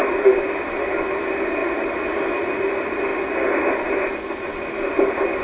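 Shortwave receiver audio in sideband mode on an HF aeronautical voice channel: a steady, narrow-band static hiss with a low steady tone running through it.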